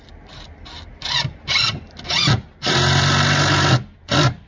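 DeWalt cordless drill driving screws into an OSB plywood floor. There are a few short trigger bursts, then a steady run of about a second, and one more short burst.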